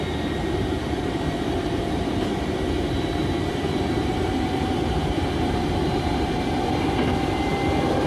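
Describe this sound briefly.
Hankyu 7000-series field-chopper electric train running, heard from inside the passenger car: steady rumble of wheels on rail under a whine from the traction motors and gears that rises slowly in pitch as the train gathers speed.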